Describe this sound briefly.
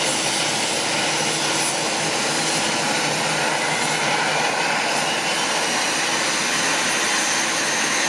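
De Havilland Canada Dash 8-300's Pratt & Whitney Canada PW123 turboprop engines idling on the ground: a loud, steady whine and rush with a held hum underneath.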